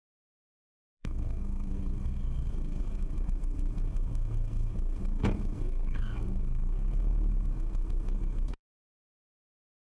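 Engine and road rumble from inside a car, picked up by its dashcam, with the city bus right alongside. The rumble starts about half a second in and cuts off suddenly near the end. There is one sharp knock about halfway through.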